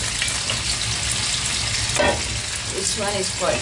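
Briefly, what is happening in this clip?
Potato sticks frying in hot olive oil in a pan: a steady sizzle, with a few clinks of cookware.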